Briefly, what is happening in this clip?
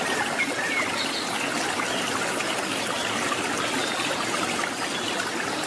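Steady rush of flowing water.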